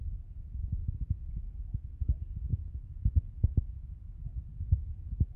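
Wind buffeting a phone's microphone: a steady low rumble broken by irregular thumps.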